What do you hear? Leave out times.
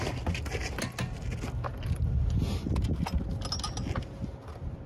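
Metal hand tools and sockets clinking and rattling as they are handled, with scattered sharp clicks and a few short scuffing swishes.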